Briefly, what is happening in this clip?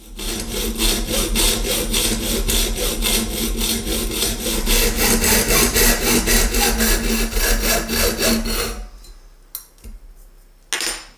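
Clicks and rubbing of small metal parts being handled, with a sharp knock.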